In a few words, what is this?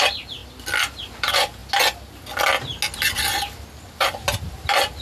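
spoon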